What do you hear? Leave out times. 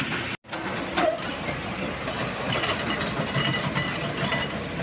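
Kobelco hydraulic excavator running, its diesel engine steady while the steel crawler tracks clank and knock as it travels.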